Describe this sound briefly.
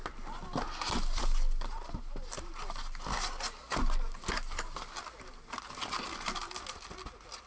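Cardboard blaster box of trading cards being torn open and its foil-wrapped card packs handled: tearing and crinkling with several sharp knocks and clicks.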